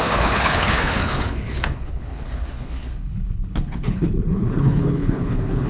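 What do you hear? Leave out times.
A rushing, sliding noise with a few clicks as a capsule bed's shade is pulled open, over a steady low rumble.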